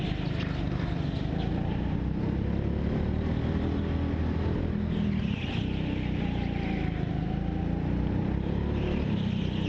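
Racing go-kart engine running hard under throttle, heard onboard, its pitch dipping and climbing again as the kart goes through the turns.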